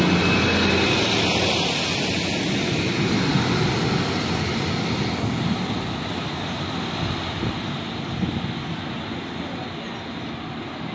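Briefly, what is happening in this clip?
Class 150 Sprinter diesel multiple unit pulling away under power.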